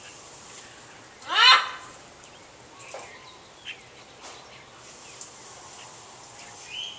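A pet macaw gives one loud "kwaak" squawk about a second in, its pitch sweeping upward, with a few faint short calls after it.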